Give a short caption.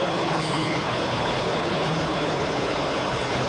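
Radio-controlled scale trucks running on a dirt course: a steady, even engine-like rumble with a constant background din.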